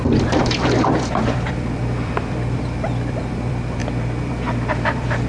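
Puppy whimpering, with a burst of thumps and short whines about half a second to one and a half seconds in, then a few light clicks.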